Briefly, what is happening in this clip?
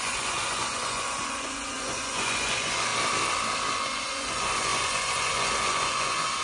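Makita UX01G 40V cordless power head with pole saw attachment, its chain cutting through a tree branch: a steady high whine with the chain rasping through the wood.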